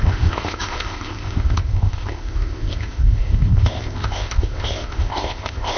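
Wind buffeting the microphone, a faint, uneven low rumble, with a few scattered small clicks.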